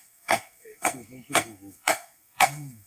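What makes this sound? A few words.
chopping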